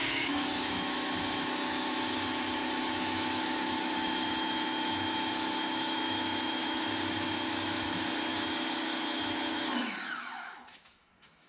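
Ryobi 1600 PSI electric pressure washer running steadily: a motor whine over the hiss of the water jet, with a small shift in tone about half a second in. Near the end the motor winds down with a falling whine and stops.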